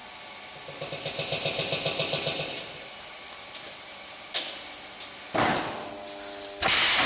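Sawmill log-conveyor machinery working as a log is moved: a rapid rattle of about seven pulses a second for under two seconds, then a sharp clank with metallic ringing, and near the end a loud noisy burst lasting under a second.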